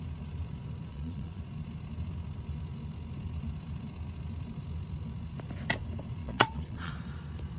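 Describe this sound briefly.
Steady low rumble of room noise, with a few sharp knocks and clicks from the phone being handled and moved.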